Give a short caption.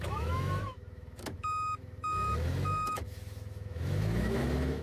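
Forklift running.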